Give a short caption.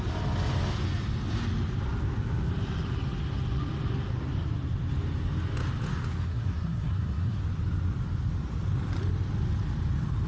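Many motorcycles riding past in a continuous stream, their engines making a steady drone.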